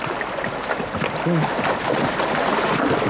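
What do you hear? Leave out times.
Highland cattle wading through a shallow, stony river, their legs and hooves splashing irregularly in the water.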